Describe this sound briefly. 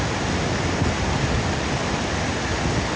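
Waterfall in heavy snowmelt flow, white water pouring over granite: a steady, full rushing noise.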